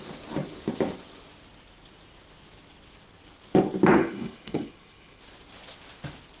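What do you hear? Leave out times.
Handling noise of a Weihrauch HW45 air pistol on a tabletop: scattered knocks and scrapes as it is picked up and turned.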